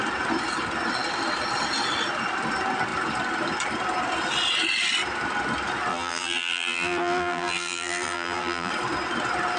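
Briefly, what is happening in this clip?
Wood lathe running steadily while a hand-held turning chisel scrapes against the spinning wood in short bursts.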